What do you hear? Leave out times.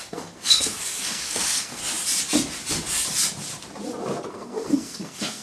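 A large cardboard TV carton being lifted off its polystyrene foam packing: cardboard and foam rubbing and scraping.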